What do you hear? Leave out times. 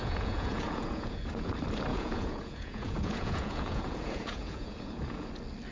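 Mountain bike ridden fast down a dirt flow trail.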